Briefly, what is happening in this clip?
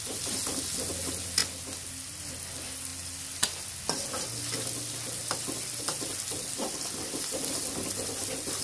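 Oil sizzling as chopped shallots, garlic and chillies fry in an aluminium wok, with a metal spatula scraping and clicking against the pan as it is stirred.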